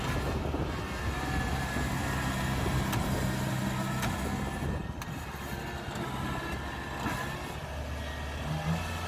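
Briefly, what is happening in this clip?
Tracked rice combine harvester's engine running without a break as the machine works through deep mud, its note shifting a few times.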